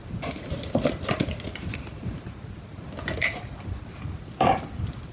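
Artificial leaves being scattered by hand onto a wooden floor: faint rustling with scattered soft taps, the two loudest near the end.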